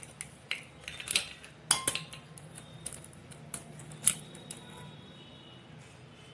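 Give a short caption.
Eggs tapped against a glass and cracked open: a series of sharp clicks of eggshell on glass.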